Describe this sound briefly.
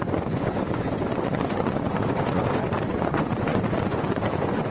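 Steady wind rush on the microphone mixed with road and engine noise from a vehicle moving at speed.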